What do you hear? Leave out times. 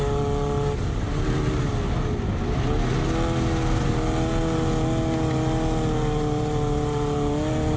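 Off-road race buggy's engine heard from on board, running hard at a steady high pitch.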